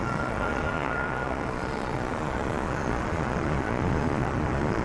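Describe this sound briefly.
Twin-engine Boeing 757 freighter at takeoff thrust: a loud, steady jet roar through the takeoff roll and lift-off.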